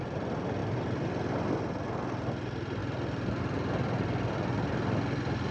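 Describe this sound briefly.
A motorcycle being ridden at steady speed: the engine drones low and even under heavy wind noise on the microphone.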